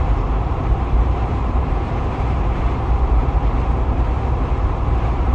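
Steady road noise inside a car's cabin at highway speed: a constant low rumble of tyres and engine.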